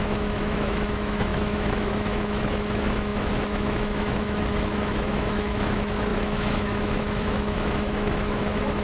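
Steady electrical hum over a low hiss: the room and sound-system background with no one speaking.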